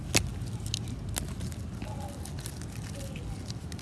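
A few sharp clicks of small plastic pieces being handled and worked at by hand, three of them within the first second and a half, with fainter ticks after, over a steady low outdoor rumble.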